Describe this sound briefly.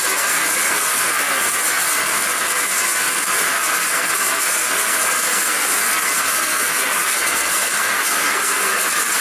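Engine lathe running steadily under power while a high-speed steel tool takes a cut on an eccentric, offset-turned diameter of weld-repaired steel. The machine and the cut make a continuous, even mechanical noise with no pauses.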